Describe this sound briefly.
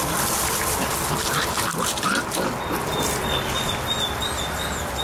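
Vizsla × French Pointer cross puppies playing.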